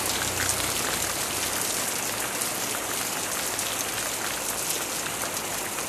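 Steady rain falling on banana plants and trees: an even hiss with scattered faint drop ticks.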